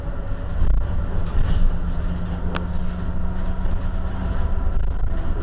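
Irizar i2e battery-electric city bus standing at a stop: a steady hum over a low rumble, with one sharp click about three seconds in.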